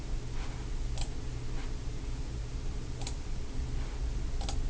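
Computer mouse clicking about three times, a few short separate clicks while browsing a file dialog, over a steady low hum.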